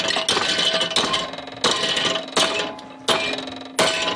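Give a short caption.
A 2-pound hammer striking a 1/8-inch aluminum bar clamped in a steel bench vise, bending the bar over at a right angle.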